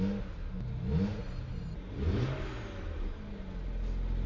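Turbocharged 3.0-litre straight-six of a BMW E92 335i, freshly flashed with a stage 2 MHD tune, blipped three times from idle, heard from inside the cabin. The third rev, about two seconds in, is the biggest, and the engine settles to a steady idle for the last couple of seconds.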